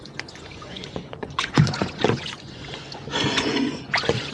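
Rowboat under oars: sharp knocks of the oars working in their oarlocks and the blades splashing in the water, with two louder splashes in the last second and a half.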